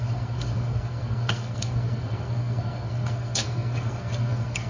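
Mouth sounds of eating chicken wings: chewing and lip-smacking heard as about a dozen short, sharp, wet clicks at irregular intervals, over a steady low hum.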